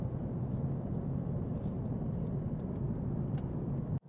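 Steady in-flight cabin noise of an Airbus A380, heard inside the upper-deck cabin: an even low rumble that cuts off suddenly near the end.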